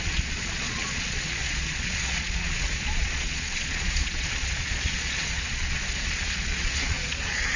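Steady outdoor hiss with a low, fluttering rumble of wind on the microphone and a few faint ticks; no distinct bird calls. The hiss swells briefly near the end.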